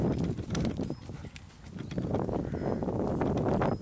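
Hoofbeats of a chestnut horse cantering on a loose, granular arena surface, a run of repeated dull thuds with a brief lull about halfway through.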